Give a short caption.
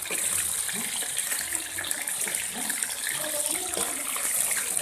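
Flour-coated chicken pieces sizzling steadily as they deep-fry in hot oil in a steel wok, with crackles throughout.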